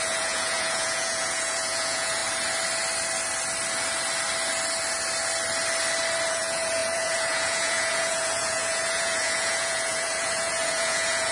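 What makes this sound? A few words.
paint sprayer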